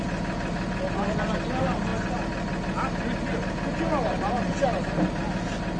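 Truck diesel engine idling steadily while the truck's loader crane unloads pallets of roof tiles, with faint voices in the background.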